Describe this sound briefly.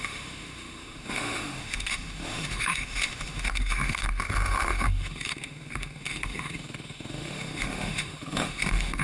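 Dirt bike engine idling steadily.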